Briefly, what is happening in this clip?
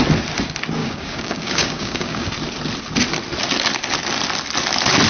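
Clear plastic packaging bag crinkling and rustling as it is handled and pulled off a boxed dehumidifier.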